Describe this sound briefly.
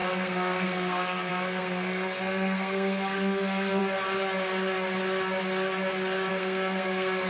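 Corded electric sander switching on and running steadily against a car's steel body panel, sanding paint and filler with a constant motor whine.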